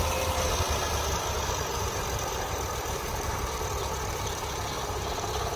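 Farm tractor's diesel engine running steadily under load as it tows a trailer through muddy ruts, growing slightly fainter as it pulls away.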